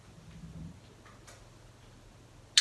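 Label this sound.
clicks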